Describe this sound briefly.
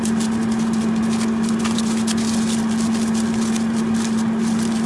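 Air fryer humming steadily at one pitch as it runs, with plastic cling film crinkling as it is wrapped around a cut white radish.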